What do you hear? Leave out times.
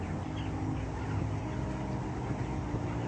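A large flock of broiler chickens peeping and chirping all at once, many short calls overlapping, over a steady low machine hum.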